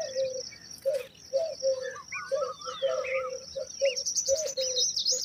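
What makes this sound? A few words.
rooster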